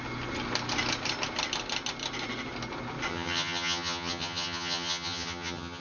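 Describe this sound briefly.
Drill press running, its bit boring into a plastic block, with a steady motor hum under a dense, rapid chatter of the cut.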